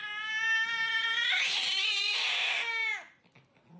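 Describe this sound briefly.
Cat yowling in distress while restrained for an injection.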